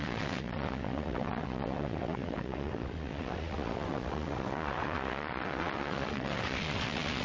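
Wind buffeting the microphone of a camera mounted outside a moving car, over a steady low road rumble. The hiss grows brighter about four and a half seconds in.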